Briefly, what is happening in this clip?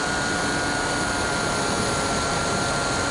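Brushless electric motor (NTM 35-30A 1400kv) turning a 9x6 propeller on a Bixler 2 foam RC plane in flight, heard through the onboard camera: a steady whine over wind rush.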